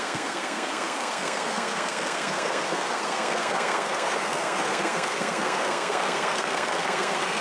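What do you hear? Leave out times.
Shallow, rocky creek rushing and splashing over rock ledges in small rapids: a steady, unbroken sound of running water.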